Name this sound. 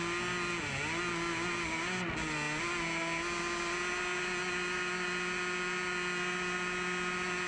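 vehicle engine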